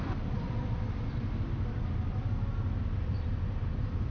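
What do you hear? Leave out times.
Street traffic on a city avenue: cars and trucks running past in a steady low rumble.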